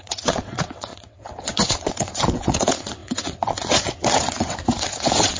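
Clear plastic shrink-wrap crinkling and tearing as it is peeled off a small cardboard box: a run of irregular crackles, sparse at first and thickening after about a second and a half.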